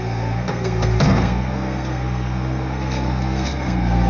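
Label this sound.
skid steer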